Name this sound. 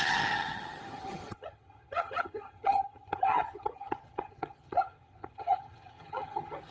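panda sneeze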